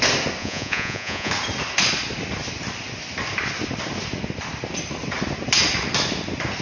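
Table tennis rally: the ball clicking sharply off the paddles and bouncing on the table, about one to two hits a second, in an uneven rhythm.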